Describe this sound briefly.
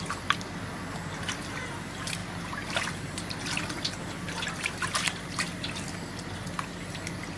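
Water dripping and splashing as a slab of raw pork belly is washed by hand in an aluminium basin, lifted out and rubbed, with water running off it back into the basin. The drips come in uneven flurries rather than a steady pour.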